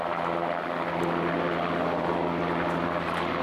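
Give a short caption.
Coastguard search-and-rescue helicopter hovering low over the sea: a steady, loud drone of rotor and engines with the rush of rotor wash.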